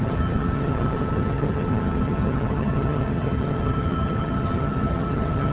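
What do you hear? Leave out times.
Shipboard machinery running steadily: a loud low drone with several constant high whining tones that neither rise nor fall.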